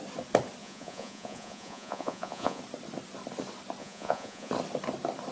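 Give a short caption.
Golden retriever gnawing on a chew bone: quiet, scattered clicks and crunches.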